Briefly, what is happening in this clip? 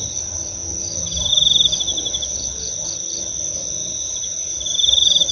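Night insect chorus.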